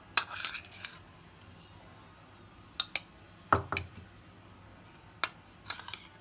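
Metal spoon clinking and scraping against ceramic bowls as mayonnaise is spooned from one bowl into another: scattered sharp clicks, with one louder knock about three and a half seconds in.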